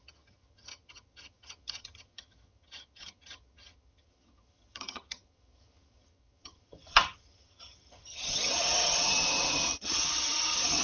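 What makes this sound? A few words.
drill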